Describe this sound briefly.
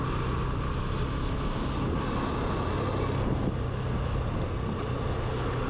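Motorcycle engine running steadily at road speed, with wind and road noise.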